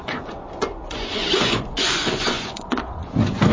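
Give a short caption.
Cordless drill/driver backing out the screws of a plastic rooftop RV air-conditioner shroud, whirring in three short runs.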